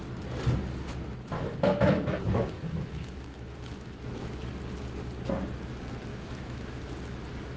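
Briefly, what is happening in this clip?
Seasoned wild greens being squeezed and rubbed by gloved hands in a bowl, a wet squelching and rustling, with scattered kitchen clatter and knocks over a steady low hum.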